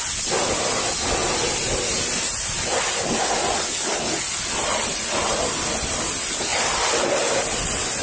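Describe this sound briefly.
High-pressure washer jet hissing steadily as it blasts water against a truck's tyre and aluminium wheel rim, the spray noise flickering as the lance moves over the wheel.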